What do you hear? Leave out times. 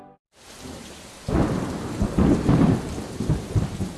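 Thunder over steady rain.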